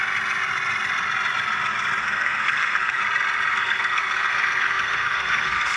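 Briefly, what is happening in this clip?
HO-scale model train, a diesel locomotive hauling double-stack container cars, running along the track.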